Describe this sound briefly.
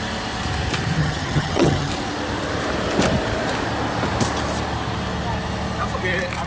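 2017 Toyota Corolla doors being worked: a few knocks and clunks.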